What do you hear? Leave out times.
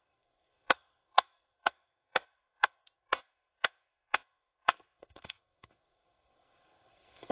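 A wooden baton striking the back of an axe head set in a knotty birch log, battoning it down to split the log.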